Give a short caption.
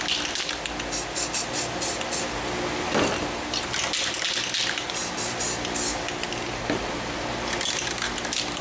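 Aerosol spray paint cans hissing as paint is sprayed, in bursts of varying length, some in quick runs of short spurts.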